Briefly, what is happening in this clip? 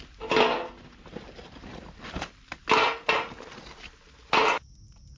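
Camping gear being handled and set out: a run of knocks, clinks and scrapes.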